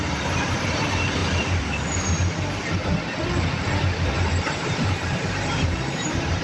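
Large SANY hydraulic crawler excavator working, its diesel engine running under load as it digs and swings to load a dump truck: a steady low rumble with a rough hiss over it.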